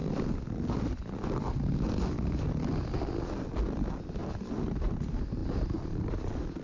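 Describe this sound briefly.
Wind buffeting the microphone in a steady low rumble, with footsteps crunching in snow.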